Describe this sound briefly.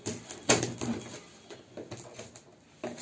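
Knife blade scraping and slitting packing tape along the seams of a cardboard box: a series of irregular scratchy strokes.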